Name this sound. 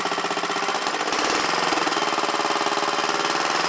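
tractor engine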